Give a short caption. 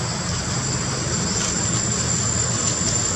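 Steady high-pitched drone of insects, one thin unbroken whine over a hiss, above a low background rumble.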